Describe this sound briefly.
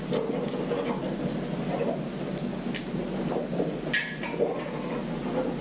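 A steady low rumble and hum of room noise, with faint scattered clicks.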